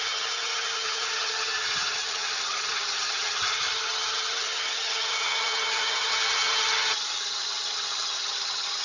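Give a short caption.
Corded handheld rotary grinder running steadily with a high whine while its grinding stone sharpens the cutters of a chainsaw chain, metal grinding against the stone.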